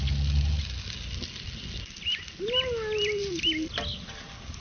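Birds calling outdoors: a run of four quick, hooked chirps about halfway through, over a lower drawn-out call that slowly falls. A short low rumble comes right at the start.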